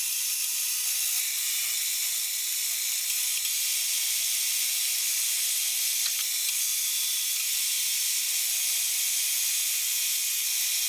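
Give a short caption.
A milling machine's end mill cutting a metal block, a steady high-pitched hiss from the cut.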